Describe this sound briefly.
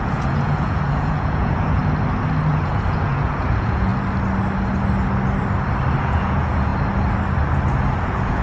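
Steady outdoor drone of road traffic, a low hum with an even hiss over it and slight swells, with faint high chirps now and then.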